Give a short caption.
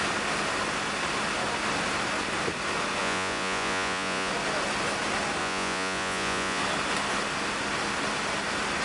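Fire apparatus engines and pumps running steadily at the fireground: a constant drone with a steady low hum.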